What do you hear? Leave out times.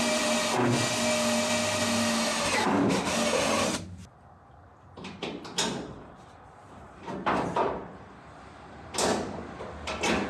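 Cordless drill boring holes through the sheet-metal rear sill of a pickup. The motor whines steadily in two long runs, with a few sharp knocks.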